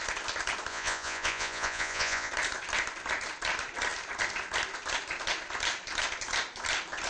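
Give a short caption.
Audience applauding steadily.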